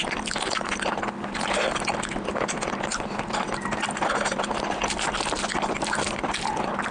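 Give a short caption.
Close-miked chewing and mouth sounds of a person eating: a steady run of irregular wet smacks and clicks, with a few louder bites.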